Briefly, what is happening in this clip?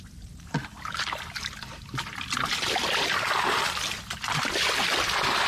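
Muddy pond water being bailed out with a plastic bucket.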